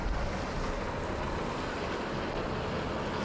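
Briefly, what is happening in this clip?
Commuter passenger boat under way.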